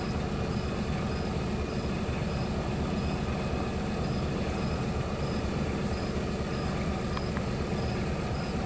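Steady low background rumble, with a faint high-pitched pulse repeating about twice a second.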